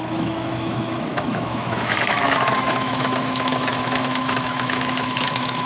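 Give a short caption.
Royal electric paper shredder cutting sheets of paper, its motor humming steadily.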